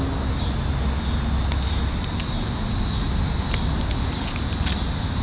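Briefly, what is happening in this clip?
Steady chorus of insects, a high buzzing with a regular pulse, over a low rumble.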